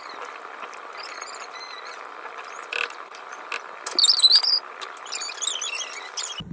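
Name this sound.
cooking pot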